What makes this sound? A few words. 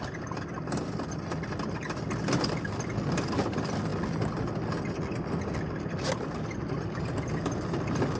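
car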